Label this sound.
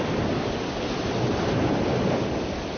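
ocean waves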